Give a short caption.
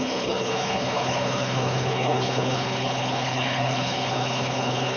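Steady machine hum at one constant pitch.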